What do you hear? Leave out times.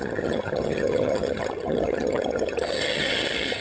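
Scuba diver breathing through a regulator underwater.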